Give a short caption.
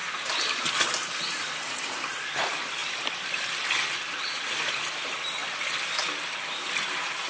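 Steady trickling of running water into a pool.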